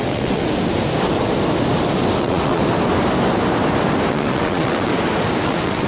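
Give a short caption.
North Sea surf on a sandy beach.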